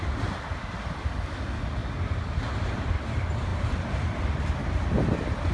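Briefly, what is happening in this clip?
Freight train of autorack cars rolling past, a steady rumble and rattle of wheels on rail.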